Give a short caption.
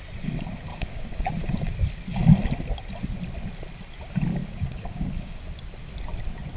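Muffled underwater water noise heard through a submerged camera's waterproof housing: irregular low rumbling and gurgling surges.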